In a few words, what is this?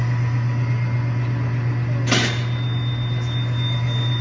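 machine hum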